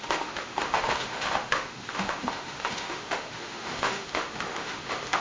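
A dog's claws clicking and tapping irregularly on a hardwood floor, about two or three a second, as a Border Collie puppy pivots its hind feet around a rubber ball held under its front paws, with a few dull thuds from the ball.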